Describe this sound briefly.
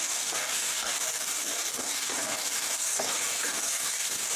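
Penne in tomato arrabbiata sauce sizzling in a hot frying pan with a steady high hiss while being stirred; a utensil scrapes and knocks against the pan several times.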